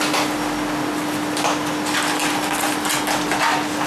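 A handful of faint, light ticks and rustles as plastic cards are slid into the front slot of an embossed-leather Michael Kors Jet Set Travel wallet on chain, over a faint steady hum.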